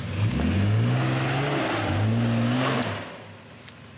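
Ford Explorer's engine revving twice under load as it climbs over trail rocks, the pitch rising with each surge. The engine drops back to a low idle about three seconds in.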